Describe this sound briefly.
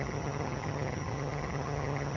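Insects chirping in rapid, evenly repeated pulses over a steady hiss and a low background rumble.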